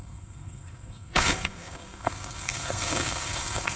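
A single sharp shot from an air gun fired at a fish in the water, about a second in, the loudest sound here, fading over about a second. It is followed by rustling and small clicks as the gun is drawn back through the grass.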